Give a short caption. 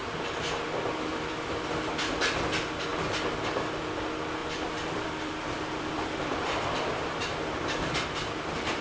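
Ohmi Railway 900 series electric train (a rebuilt Seibu 101 series), heard aboard motor car Moha 901 while running between stations. A steady hum runs under a constant rumble.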